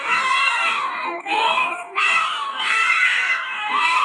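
A group of small children singing in unison at the top of their voices, half-shouted, in loud phrases of about a second with short breaks between them.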